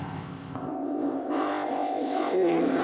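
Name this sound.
motorcycle engine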